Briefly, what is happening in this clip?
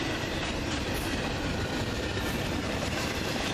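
Double-stack intermodal freight train's well cars rolling past: a steady rumble of steel wheels on rail with clickety-clack over the rail joints, and faint high tones wavering above.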